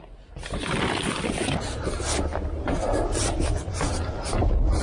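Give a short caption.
Paper grocery bags rustling and scraping as they are pulled from a car's back seat and carried. Footsteps on concrete stairs follow, a string of short knocks over a low rumble, with the paper bags crinkling.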